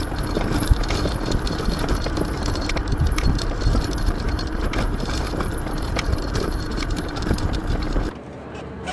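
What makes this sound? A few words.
truck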